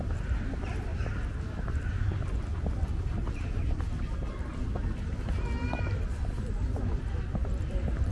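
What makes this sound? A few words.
footsteps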